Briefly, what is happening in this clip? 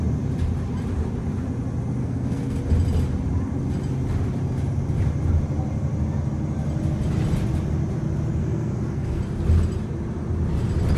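Inside a 2009 NovaBus LFS city bus under way: the diesel engine running with road noise, its note rising and falling as the bus speeds up and slows.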